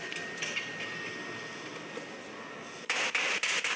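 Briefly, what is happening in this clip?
Thin steel transformer-core strips clattering and rattling as they are handled and stacked.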